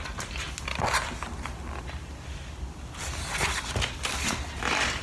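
Pages of a book being flipped and rustled, with a sharp tap about half a second in and louder rustles in the second half.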